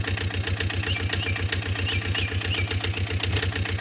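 Small truck's diesel engine running steadily with a fast, even chugging.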